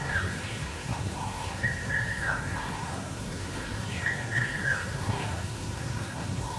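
A bird singing a short phrase of whistled notes with falling, hooked ends, repeated about three times, over quiet, even natural background sound.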